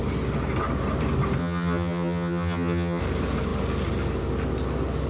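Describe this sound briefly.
SANY SY225 hydraulic excavator's diesel engine running steadily under working load, with bursts of rock scraping and clattering as the bucket digs blasted stone and tips it into a dump truck.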